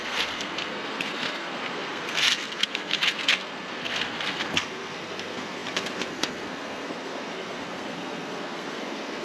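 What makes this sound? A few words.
stream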